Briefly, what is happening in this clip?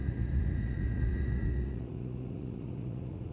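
Small solar-powered electric motor and propeller of a desktop toy airplane, heard through a camera riding on the plane as it circles its stand: a steady whine over a rushing rumble.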